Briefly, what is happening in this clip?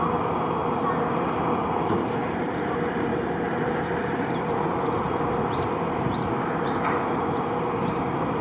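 Steady aircraft engine noise with a constant hum.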